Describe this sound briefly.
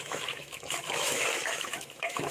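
A spatula stirring and turning fully cooked mutton with fried onions and garam masala through its wet gravy in a pressure cooker pot, with irregular scraping strokes against the metal.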